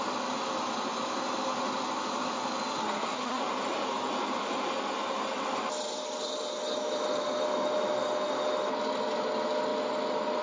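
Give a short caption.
A milling machine runs and its cutter machines the steel parts of an old bench vise, a loud continuous whine with a few changes in tone.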